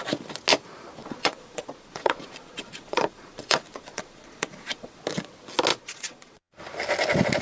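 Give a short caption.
Thin plywood parts clicking and knocking against each other and the wooden board as they are handled and fitted together by hand, in scattered sharp knocks.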